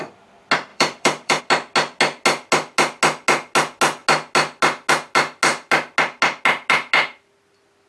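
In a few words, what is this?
file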